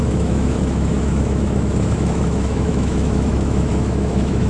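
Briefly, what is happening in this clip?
Steady wind and water noise aboard a sailboat under way, with a faint steady hum underneath.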